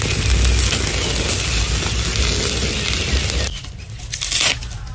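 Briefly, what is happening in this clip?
Steady rustling, crinkling noise with a low rumble and a few sharp snips while chillies are cut with kitchen scissors over a bowl.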